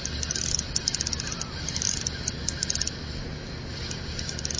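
Small spinning reel clicking in quick runs of ticks while a hooked squid pulls against a bent ultralight rod: two runs in the first two seconds, a pause, then a short run near the end. A steady low rumble of wind on the microphone runs underneath.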